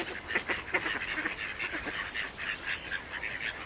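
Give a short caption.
Mallard ducks and their ducklings calling, a near-continuous chatter of quacks and peeps.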